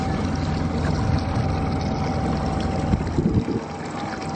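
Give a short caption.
A 115 hp outboard motor running steadily at trolling speed: a low engine drone with a constant thin whine above it, over water noise against the hull.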